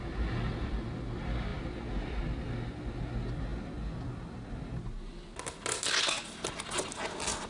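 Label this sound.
plastic wrap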